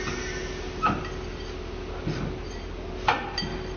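A few sharp metal clanks and clinks of a hand tool against a semi-trailer's wheel and brake parts during a brake repair, the loudest about three seconds in with a brief ring, over a steady low hum.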